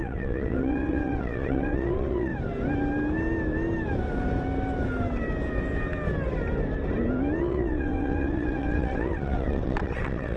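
V8 off-road race buggy's engine heard from on board, its revs climbing and dropping again and again as the throttle is worked, over a constant rush of wind and driving noise. A single sharp crack stands out about ten seconds in.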